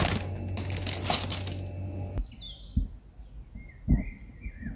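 Crinkling and crackling of a clear plastic strawberry punnet being handled, which cuts off abruptly about two and a half seconds in. Faint high chirps follow, with a single low thump about four seconds in.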